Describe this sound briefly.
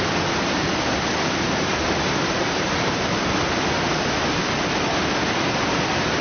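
Stoddard Canyon Falls, a narrow waterfall, plunging into its plunge pool in a rock grotto: a steady, unbroken rush of falling water.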